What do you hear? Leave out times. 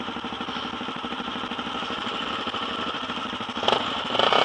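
Dirt bike engine running at low revs, mostly steady.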